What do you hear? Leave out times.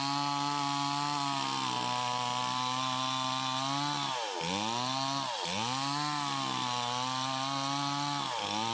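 Stihl MS 381 two-stroke chainsaw at full throttle, ripping lengthwise along a large log. The engine pitch sags and recovers again and again as the chain loads up in the cut.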